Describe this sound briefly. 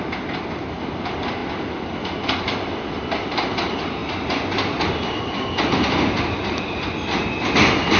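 New York City subway train running into an elevated station. Its wheels click and rattle over the rail joints, growing louder as it nears.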